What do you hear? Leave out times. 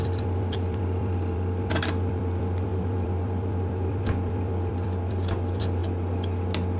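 A 1/4-inch chisel paring and scraping old glue and wood from a guitar's neck heel in short runs of strokes, with a few sharp clicks.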